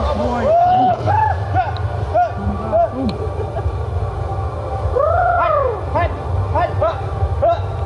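Macaques calling: a run of short coos that rise and fall in pitch, with one longer, louder coo about five seconds in, over a low steady hum.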